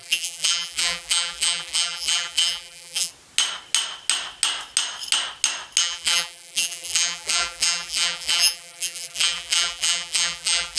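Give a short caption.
Steel hand chisel driven into a stone block with a hammer.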